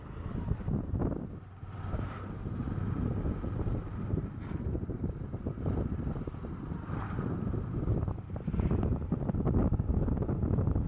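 A tricycle's motorcycle engine running as the motorcycle-and-sidecar rides along the street, with road noise and wind buffeting the microphone.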